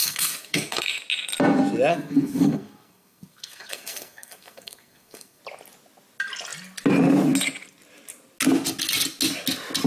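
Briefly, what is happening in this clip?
Knocks, clicks and clatter of objects handled right next to the microphone.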